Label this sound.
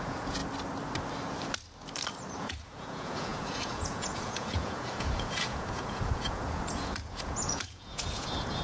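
hatchet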